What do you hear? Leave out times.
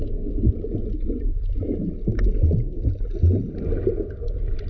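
Muffled sloshing and gurgling of water recorded by a camera held underwater, swelling and easing in irregular surges, with a few scattered sharp clicks.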